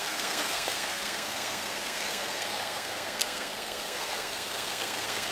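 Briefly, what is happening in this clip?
Waves and rushing water at an ocean inlet.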